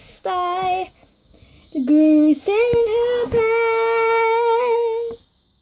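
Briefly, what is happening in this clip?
A child singing in a high voice without clear words: short sliding phrases.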